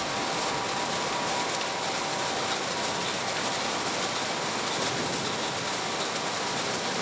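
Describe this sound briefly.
Automatic car-wash machine running, its rotating brushes swishing with a steady loud whirring noise over a faint motor whine.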